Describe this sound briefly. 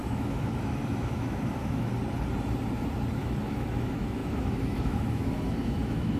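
Steady running rumble of a CTrain light-rail car under way, heard from inside the car.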